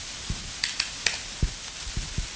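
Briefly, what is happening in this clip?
Computer keyboard keys being typed in irregular clicks.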